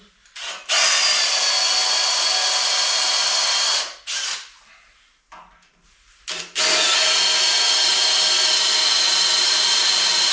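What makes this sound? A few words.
drill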